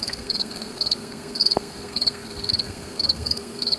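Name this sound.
cricket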